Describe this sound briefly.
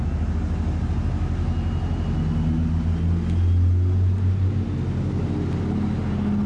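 A large engine running close by, a steady low drone whose pitch shifts up and down a few times.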